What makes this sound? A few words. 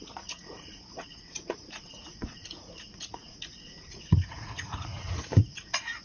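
cat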